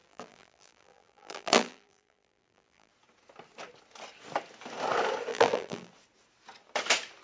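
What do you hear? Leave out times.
Hands handling and fitting the plastic parts and covers of an HP Color LaserJet Pro printer: irregular sharp clicks, knocks and snaps.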